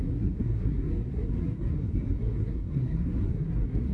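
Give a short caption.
Steady low rumble of a passenger airliner's engines and rushing air, heard inside the cabin in flight.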